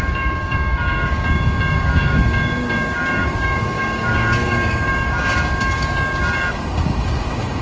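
Railroad grade-crossing warning bell ringing with a steady, pulsing beat while the crossing gates rise, stopping about seven seconds in. Cars driving over the crossing add a low rumble.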